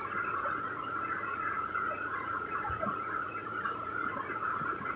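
Beef pieces and masala frying in ghee in a pressure-cooker pot: a steady, faint crackling sizzle, with a few light scrapes and taps of the spoon as the meat is stirred.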